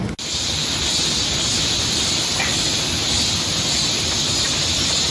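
Steady, high-pitched hiss of an insect chorus chirring, starting after a brief cut in the sound about half a second in.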